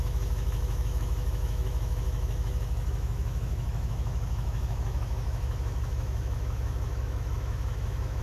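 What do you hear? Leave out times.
Mercedes-Benz E55 AMG V8 idling cold with a steady, even low rumble at the twin tailpipes. It runs through long-tube headers, an X-pipe and a catless, resonator-less 3-inch exhaust into stock mufflers.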